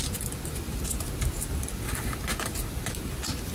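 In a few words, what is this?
trading cards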